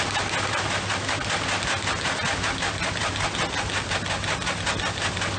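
Dried mealworms rustling and pattering out of a plastic bag as it is shaken into a bird feeder, a quick steady rhythm of several shakes a second.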